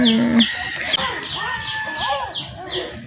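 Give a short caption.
Chickens.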